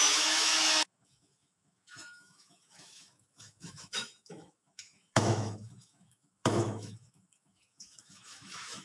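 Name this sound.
cleaver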